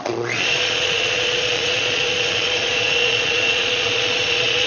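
Table saw switched on: the motor and blade spin up with a quick rising whine, then run steadily at speed without cutting.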